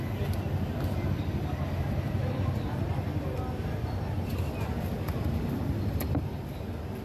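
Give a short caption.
A heavy cleaver chopping a fresh tuna loin into steaks, each stroke striking through to the wooden chopping block.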